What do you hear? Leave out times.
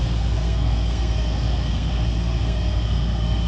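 Interior running sound of an E257 series 2000-subseries electric train cruising: a steady low rumble of wheels on rail.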